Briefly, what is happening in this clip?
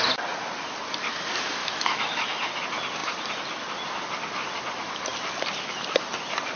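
Labradors panting, out of breath after sprinting.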